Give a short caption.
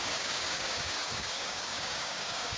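Small harbour waves washing against a rocky shore.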